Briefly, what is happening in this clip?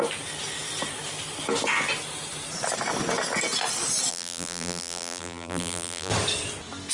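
Spray gun hissing as it jets cleaning fluid over an engine's fan shroud.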